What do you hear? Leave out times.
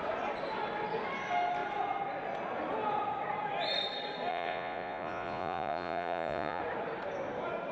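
Indoor handball play: the ball bouncing on the wooden court, short shoe squeaks, and players' and spectators' voices echoing in a large hall.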